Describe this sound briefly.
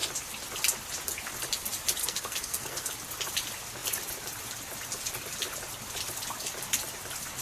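Light rain falling steadily: an even hiss dotted throughout with many small, sharp drop ticks.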